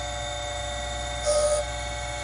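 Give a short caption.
Surface grinder running with a steady motor hum.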